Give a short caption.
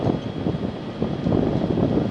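Outdoor ambience at a factory: a steady thin high-pitched whine over a background hum.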